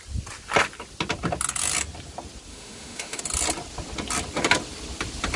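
Socket ratchet clicking in short runs, with metallic clinks and knocks, as the headlamp's 10 mm mounting bolts are undone.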